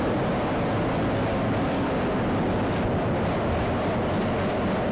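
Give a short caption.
Twin Allison V-12 engines of a P-38 Lightning running on the ground, a loud steady drone that overloads the recording.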